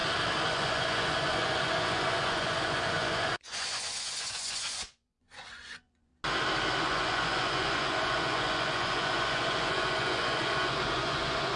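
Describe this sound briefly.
Milling machine spindle running with an end mill cutting into metal: a steady whirring cutting noise.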